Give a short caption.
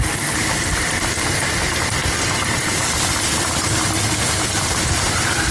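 Flour-coated chicken wing pieces deep-frying in hot oil in a wok: a steady sizzle with scattered crackles and pops.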